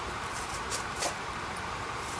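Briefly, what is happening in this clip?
Dog chewing a ball and picking it apart: faint.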